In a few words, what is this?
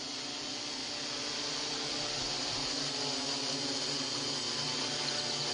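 quadcopter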